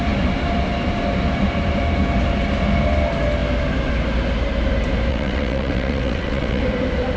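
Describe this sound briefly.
Tokyo Metro 02-series subway train running through a tunnel, heard from inside the car.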